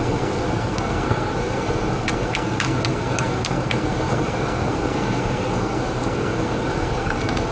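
Low steady background hum with a handful of faint light ticks between about two and three and a half seconds in: a hobby knife blade scraping and cutting at a pewter miniature's hair, deepening the recesses to hide a mold line.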